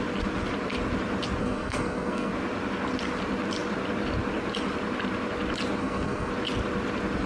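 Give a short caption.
A person chewing a mouthful of rice close to the microphone, with scattered short clicks and smacks of the mouth, over a steady background hum.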